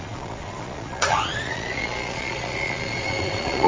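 Electric hand mixer switched on with a click about a second in, its motor whine dropping in pitch and settling into a steady run as it starts whipping coffee, sugar and hot water. Near the end the beaters knock against the plastic tub.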